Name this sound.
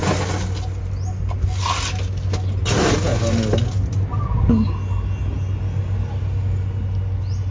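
ice cubes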